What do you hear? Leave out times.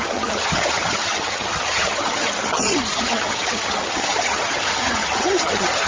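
Shallow river water running steadily.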